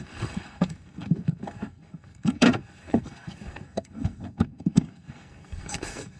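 Irregular knocks, clicks and thumps of a small largemouth bass being handled on a plastic measuring board aboard a plastic kayak, the loudest cluster a little under halfway through.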